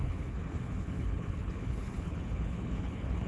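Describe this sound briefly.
Steady low rumble of a car and the surrounding road traffic, heard from inside the car's cabin while it waits at a junction.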